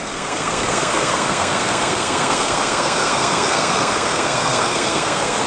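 Small mountain stream rushing steadily over rocks, a little louder from about half a second in.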